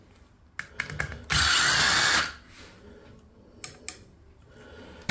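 Cordless drill-driver spinning for just under a second on the screws of a multipoint door lock, with clicks and knocks of metal lock parts being handled before and after it.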